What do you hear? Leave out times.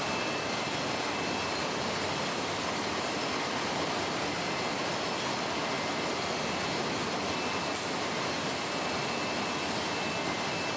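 Chicken feet peeling machine running: a stainless-steel rotating drum and spiral trough with water flowing, making a loud, steady rushing noise with a thin high whine.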